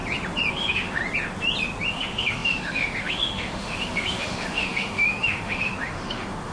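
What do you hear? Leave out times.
Small birds chirping and singing continuously over a steady background hiss.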